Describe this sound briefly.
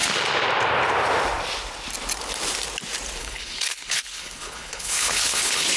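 A wild turkey gives a few short calls.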